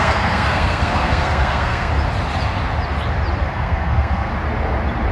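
Wind buffeting the microphone: a steady, unsteadily flickering low rumble under a broad outdoor hiss.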